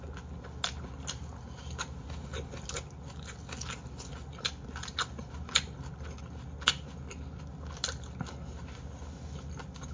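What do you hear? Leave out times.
Close-miked eating of duck barbecue: chewing and biting.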